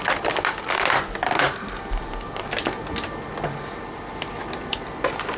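Clear plastic bag crinkling and crackling in the hands as it is pulled off a figurine: a quick run of sharp crackles in the first second and a half, then scattered lighter ones.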